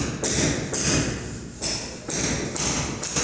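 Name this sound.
knocking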